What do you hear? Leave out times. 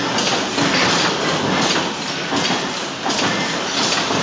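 Press-shop machinery running: a steady industrial din with repeated thuds and knocks coming quickly and unevenly throughout.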